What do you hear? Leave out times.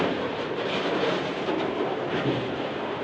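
Loaded grain hopper wagons rolling past, steel wheels clattering over the rail joints in a steady stream of knocks and rumble.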